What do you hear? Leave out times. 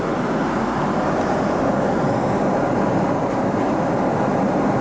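Steady rush of air and rumble filling a Boeing 777-300ER's cabin, with a few faint clicks from handling things at the seat.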